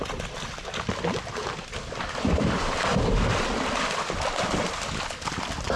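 Pond water splashing: a thrown dog toy hits the water about two and a half seconds in, and the splashing and churning carry on after it. Lighter clicks and shuffles of the dogs moving at the water's edge come before.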